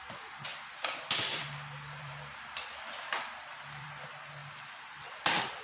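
Handling noise from hand-splicing a twisted rope with a metal spike: a series of sharp knocks and clicks as the tool and rope are worked, the loudest about one and a half seconds in and two more close together near the end.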